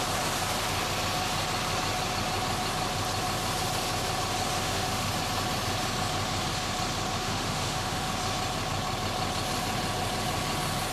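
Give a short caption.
Vehicle engine idling: a steady rushing noise with a low hum and a faint steady whine.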